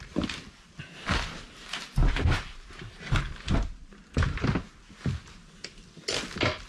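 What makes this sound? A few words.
footsteps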